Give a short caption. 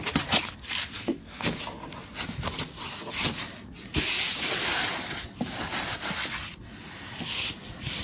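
Roofing felt rustling and scraping as it is handled and worked over battens, with many scattered sharp knocks and taps throughout.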